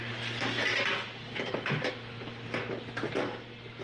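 Irregular string of light clicks and knocks from hard objects being handled, over a steady low hum.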